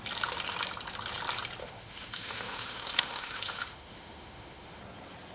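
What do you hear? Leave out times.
A thin stream of water splashing and trickling into a shallow basin.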